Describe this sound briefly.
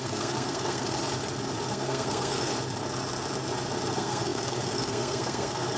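Stick (shielded metal arc) welding with a 6010 electrode at about 80 amps: the steady crackle of the arc running a root pass in an open butt joint, with the rod held at a tight arc length. A steady low hum runs beneath it.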